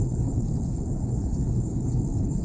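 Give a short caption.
Steady low roar of an airliner's engines and rushing air, heard inside the passenger cabin on approach to landing, with a thin high-pitched whine held throughout.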